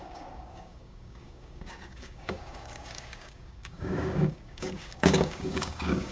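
Cardboard and flat wooden cutouts handled on a workbench: a run of rustles and dull thumps, loudest about five seconds in.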